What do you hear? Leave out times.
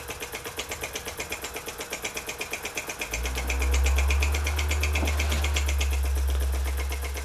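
Liney 1 miniature single-cylinder oscillating steam engine running fast, a rapid, even ticking of its exhaust beats over a steady hum.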